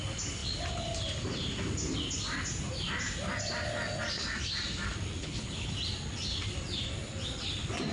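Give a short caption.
Birds chirping in many short, high calls, with a lower call now and then and a few soft knocks.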